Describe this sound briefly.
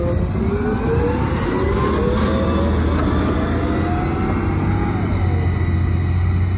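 McNeilus ZR automated side-loader garbage truck running at the curb while its arm empties a cart.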